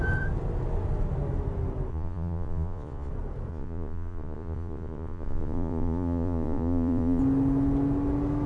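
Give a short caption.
Porsche Cayman S flat-six heard from inside the cabin under hard acceleration on track: the engine note climbs in pitch through each gear and drops back at each upshift, several times over, over steady road and wind rumble.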